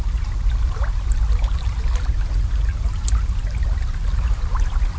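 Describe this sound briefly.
A small river flowing past a reed bank: steady trickling and gurgling water with many small, irregular splashes, over a low steady rumble.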